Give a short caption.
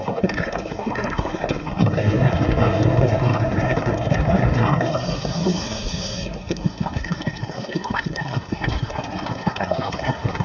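Scuba regulator breathing heard underwater through a camera housing.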